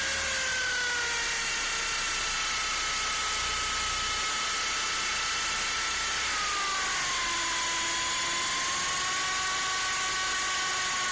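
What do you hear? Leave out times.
MJX F45 radio-controlled helicopter's electric motors and rotors whining close to its on-board camera, the pitch wandering up and down.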